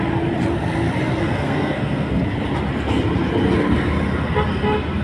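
Steady rumble of passing vehicles, with a short pitched toot about four and a half seconds in.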